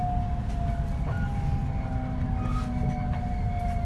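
223 series 1000 subseries electric multiple unit running, its Hitachi IGBT inverter and traction motor whine gliding slowly downward over a steady low rumble of wheels on rail as the train slows.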